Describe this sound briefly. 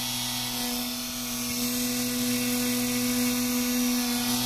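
A 7mm hollow-cup (coreless) micro motor driving a plastic reduction gear group spins up and turns a small propeller with a steady, pitched buzzing whine.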